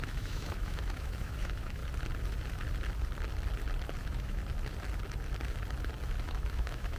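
Steady rain falling: a dense hiss of many small drop ticks over a steady low rumble.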